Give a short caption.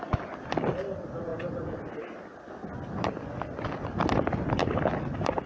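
Irregular sharp knocks and clatters.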